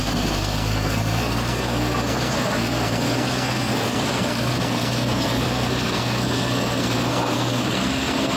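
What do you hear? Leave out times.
Diesel engine of heavy earth-moving machinery running at a work site.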